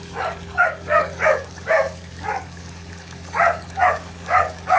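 Husky giving a string of short, pitched yips and whines, about ten in two quick runs, over a steady low hum.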